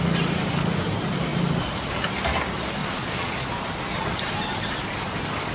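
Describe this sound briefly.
Steady chorus of insects, a continuous high-pitched trill that neither rises nor falls, like a nature ambience of crickets.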